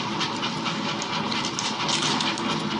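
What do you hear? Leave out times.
Railway carriage running at speed.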